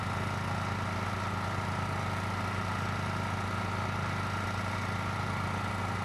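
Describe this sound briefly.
An engine idling steadily.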